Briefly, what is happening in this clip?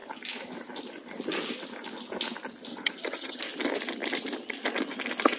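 Rice pilaf simmering and bubbling in a large kazan over a wood fire, a steady crackly bubbling.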